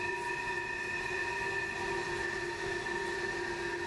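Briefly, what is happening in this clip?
Freight train of coal hopper cars rolling past on a tight curve, its steel wheels squealing against the rails in several steady, slowly wavering tones over the low rumble of the cars: flange squeal from the curve.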